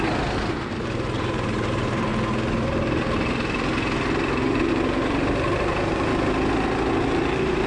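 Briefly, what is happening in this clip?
Go-kart engine heard from the driver's seat, revving up and dropping back again and again as the kart accelerates and lifts for corners, with short dips where the throttle comes off.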